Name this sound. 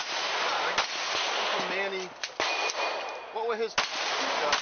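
pistol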